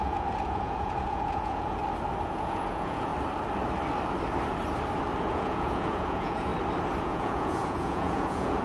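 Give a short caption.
SMRT C751B metro train heard from inside the car, running through a tunnel.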